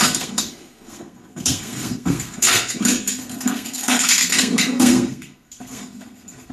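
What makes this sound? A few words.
packing tape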